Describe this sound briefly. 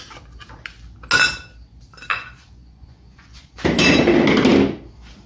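A small hand tool clinking and tapping against the metal wheel hub of an old reel mower, working a cotter pin loose: a few sharp separate clinks.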